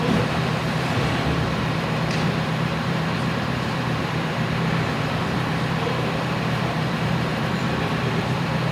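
Steady traffic noise: a continuous low hum under an even wash of road noise, unchanging throughout.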